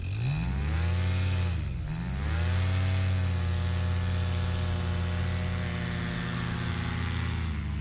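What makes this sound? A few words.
paramotor engine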